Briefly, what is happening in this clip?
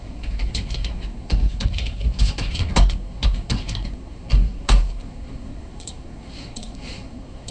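Typing on a computer keyboard: key clicks in irregular spurts with short pauses, and a few louder key strikes.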